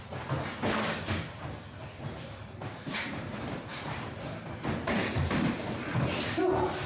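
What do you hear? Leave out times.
Martial-arts point sparring with padded gloves and foot gear: about eight irregular sharp thuds and slaps of strikes and stamping feet, with a few short shouts in between.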